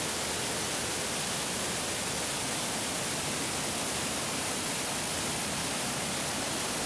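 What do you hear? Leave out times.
A waterfall pouring down rock into a deep plunge pool: a loud, steady rush of falling water that does not change.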